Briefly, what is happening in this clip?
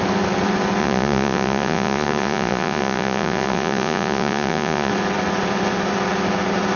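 Paratrike's pusher engine and propeller droning steadily in powered flight.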